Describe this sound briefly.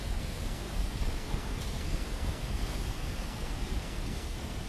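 Steady rush of churning, foaming water, with wind rumbling on the microphone.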